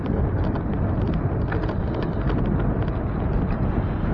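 Wind rushing over the microphone and road rumble of a bicycle riding along a city street, with scattered light clicks and rattles throughout.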